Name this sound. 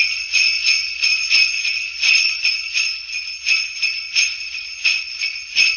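sleigh bells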